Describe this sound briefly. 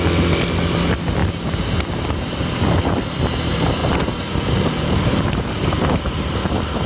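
Steady, loud engine and road noise of a coach driving at speed, heard from a vehicle following close behind it.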